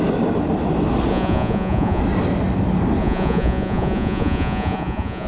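Florida East Coast double-stack container well cars rolling past close by: a loud, steady rumble of steel wheels on rail.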